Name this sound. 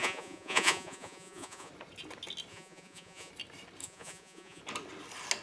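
sewing machine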